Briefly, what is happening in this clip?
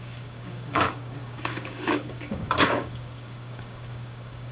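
Hands twisting damp hair and handling a small hair clip close to the microphone.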